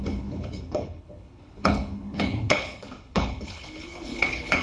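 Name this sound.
spoon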